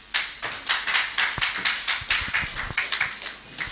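Handling noise on a handheld microphone as it is moved and set at a lectern: an irregular run of rustles and taps over about three seconds, with a few low thumps.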